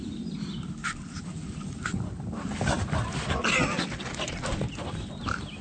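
Two dogs playing and wrestling on grass, panting and scuffling. A louder sharp burst comes just before three and a half seconds in.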